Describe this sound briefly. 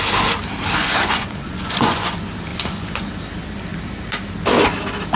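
Shredded packing fill rustling and crinkling as hands tuck it around a bubble-wrapped bottle in a cardboard box.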